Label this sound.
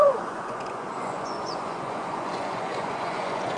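call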